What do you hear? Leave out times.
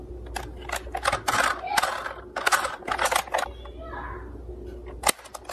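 Irregular clicks and taps of hard plastic as a toy ambulance is handled: its rear doors are opened and its plastic stretcher is pulled out.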